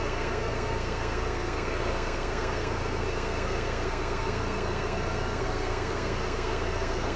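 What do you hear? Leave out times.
Renault Espace IV's 2.0 dCi four-cylinder turbodiesel idling steadily, heard from inside the cabin, just after being refilled with fresh engine oil.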